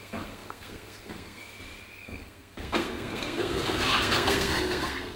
monheim, sankt josef krankenhaus, aufzug
aufzugfahrt morgens
soundmap nrw: social ambiences/ listen to the people - in & outdoor nearfield recordings